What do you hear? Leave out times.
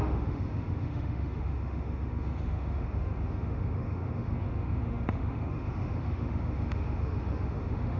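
Diesel locomotive engine idling, a steady low hum.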